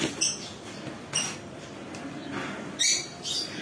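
Ballpoint pen writing cursive on a paper workbook page: a few faint, short scratching strokes, the most distinct about two and a half seconds in.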